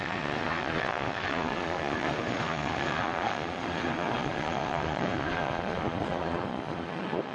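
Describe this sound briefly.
Airbus A320-232's two IAE V2500 turbofans at takeoff thrust.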